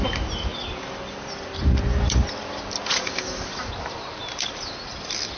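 Small birds chirping over quiet open-water ambience, with two sharp clicks and a few low bumps and rustles from gear being handled in a kayak.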